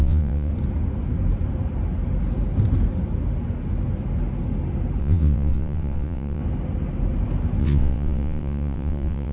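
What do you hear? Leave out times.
Road and tyre noise of a car driving at highway speed, heard from inside the cabin: a steady low rumble with no let-up, marked by a few faint clicks.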